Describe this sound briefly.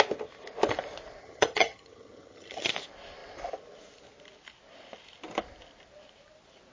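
Mugs, a ceramic tea canister and a kettle being handled on a kitchen counter.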